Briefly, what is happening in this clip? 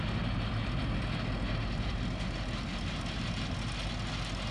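Tractor engines and farm machinery running steadily, first heard from inside a tractor cab. The sound changes abruptly several times.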